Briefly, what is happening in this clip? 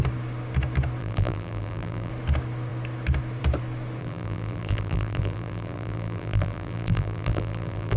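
Typing on a computer keyboard: irregular keystrokes in quick runs with short pauses, over a steady low electrical hum.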